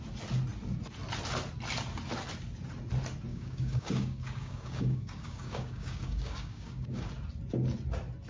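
Gloved fingertips pressing grooves into soft barbari bread dough on a parchment-lined tray: a run of soft, irregular pats and taps over a steady low hum.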